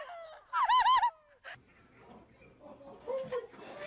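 Rooster calling loudly in a quick, wavering run of high cries that rise and fall four times, about a second in. A short click follows, then quieter outdoor noise.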